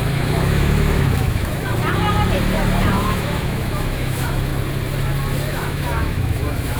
第二果菜批發市場, Taipei City - Wholesale
walking in the Fruit and vegetable wholesale market, Traffic Sound
Binaural recordings